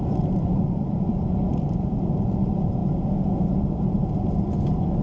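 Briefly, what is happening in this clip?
Airbus A330-300 cabin noise in cruise: a loud, steady low rumble of engines and airflow. Faint light clicks and rustles of plastic wrap and cutlery sit on top.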